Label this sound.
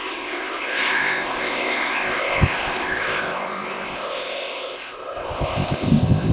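snowmobile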